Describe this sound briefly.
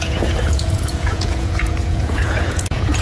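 Great Dane drinking from a dripping garden-hose nozzle: irregular wet laps and drips, over a steady low hum.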